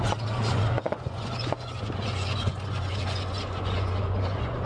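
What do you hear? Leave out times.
Armoured vehicle engine running with a steady low drone that swells and fades, and a few sharp cracks over it.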